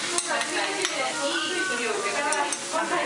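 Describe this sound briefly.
Monjayaki sizzling on a hot iron teppan griddle, with sharp clicks and scrapes of a metal spatula against a small plate as shredded cheese is pushed onto it.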